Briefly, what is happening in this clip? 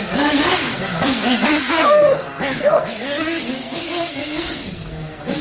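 Glow-fuel nitro engine of a Kyosho FO-XX GP RC buggy running under load, its pitch rising and falling continually as the throttle is worked.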